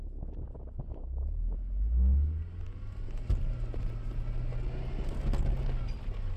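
Vauxhall Frontera 4x4 engine pulling as the vehicle climbs and lurches over a rough off-road track, heard from inside the cabin, with knocks and rattles from the body. A rushing noise builds from about halfway through.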